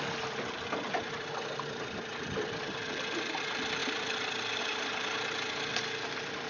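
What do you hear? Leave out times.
Flatbed dump truck engine running with a steady hum while the truck is at the water's edge unloading a dock.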